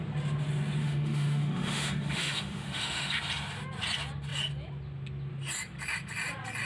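Carburettor cleaner hissing from an aerosol can in a series of short bursts, sprayed into the jets and bore of a motorcycle carburettor to clear out crusted deposits. A steady low hum runs underneath.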